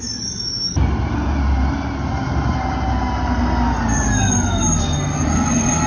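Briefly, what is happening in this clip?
Automated side-loader garbage truck at work: the diesel engine revs up and down with the lifting arm's hydraulics, air brakes hiss several times, and knocks come from the arm and carts.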